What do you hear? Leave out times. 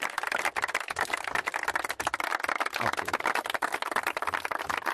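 A crowd of people clapping: dense, sustained applause.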